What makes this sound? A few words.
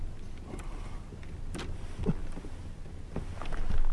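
trolling motor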